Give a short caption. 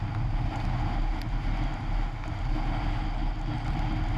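Steady rush of wind, rain and wet-road tyre noise from a Yamaha X-City scooter riding at speed in heavy rain, with a low engine rumble underneath and scattered sharp ticks.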